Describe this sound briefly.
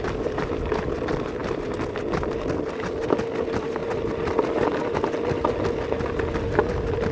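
Running footsteps of a group of runners on a dirt road: many quick, irregular footfalls over a steady hum.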